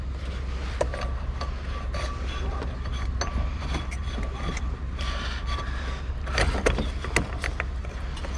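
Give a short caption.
Irregular clicking and rattling as a light bulb is worked at in a broken lamp socket, over a steady low hum.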